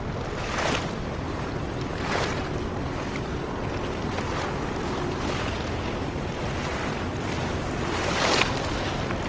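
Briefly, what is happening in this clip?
Wind buffeting the microphone over washing waves, with a few short gusty knocks.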